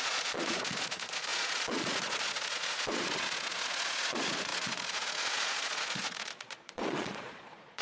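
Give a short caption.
Startrade Showbox L5 firework compound firing.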